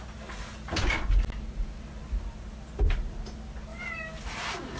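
A metal step ladder being shifted, knocking and clunking against the floor around a second in and again at about three and a half. A cat meows once, briefly, about a second later.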